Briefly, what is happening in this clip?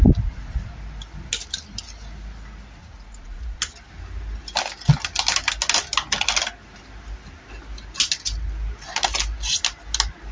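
Hand crafting noises: sharp clicks from wire cutters snipping the thin wire stems of paper roses, and several stretches of rustling and crinkling from handling a plastic packet.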